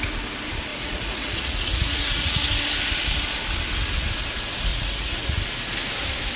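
Model trains running on a tabletop layout: a steady rolling hiss of small wheels on rails with a low rumble beneath, swelling about one and a half to three and a half seconds in as a freight train passes close.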